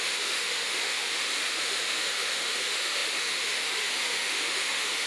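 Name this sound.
waterfall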